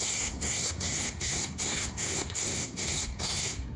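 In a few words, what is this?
spray can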